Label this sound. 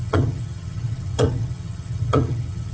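clock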